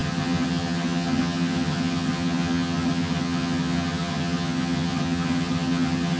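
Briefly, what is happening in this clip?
Steady hum of laboratory ventilation, a fume hood's exhaust fan running, with several constant tones over an even whooshing noise.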